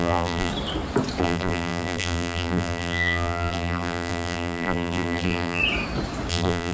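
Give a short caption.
Wet mouth sounds of people eating rice and vegetable curries by hand: chewing and lip-smacking, with many small irregular clicks.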